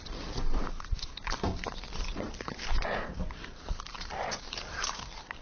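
Two cats biting and chewing on a strip of red food treat, with irregular clicks and smacking bites.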